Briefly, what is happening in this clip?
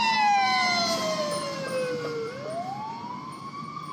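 Fire-rescue truck sirens on the Federal Signal wail setting.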